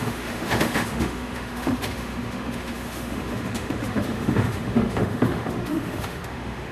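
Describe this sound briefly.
Rear-loading garbage truck's engine running steadily while its hydraulic bin lifter tips a wheelie bin into the hopper and lowers it again.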